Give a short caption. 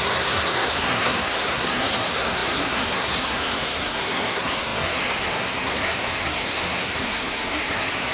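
A small waterfall pouring and splashing over boulders makes a steady rushing of water.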